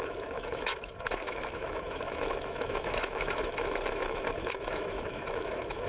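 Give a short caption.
Diamondback hardtail 29er mountain bike running fast down a dirt trail: a steady rush of wind and tyre noise with frequent small clicks and rattles as the bike rolls over rough ground.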